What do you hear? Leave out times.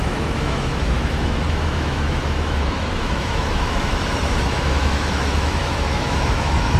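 Busy town-centre street ambience: a steady rumble of road traffic and buses.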